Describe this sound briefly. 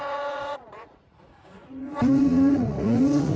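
Snowmobile engine with an aftermarket MBRP exhaust, revved hard several times while the sled plows through deep powder.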